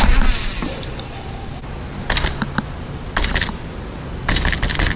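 Fishing rod and reel being worked: irregular clusters of light clicks and taps, with a brief rustling burst at the start.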